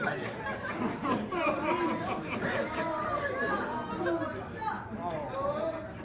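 Crowd chatter: many voices talking over one another in a busy room, none clearly picked out.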